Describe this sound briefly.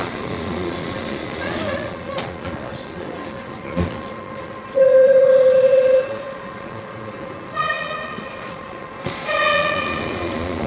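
Inside an Ansaldo Breda light-rail car.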